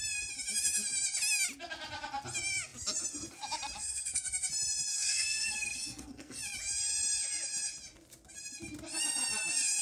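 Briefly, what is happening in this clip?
Nigerian Dwarf goat kids bleating. A few scattered, fainter calls come first.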